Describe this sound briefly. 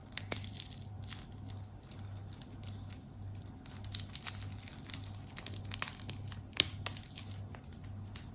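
Clear plastic protective film crinkling and tearing as it is peeled off a stainless steel watch bracelet and its clasp, with a few sharp clicks.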